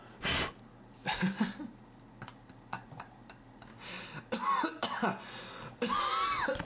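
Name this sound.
cough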